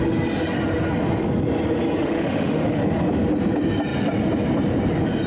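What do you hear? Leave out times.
CSX double-stack intermodal freight cars rolling past: a steady loud rumble and rattle of steel wheels on rail.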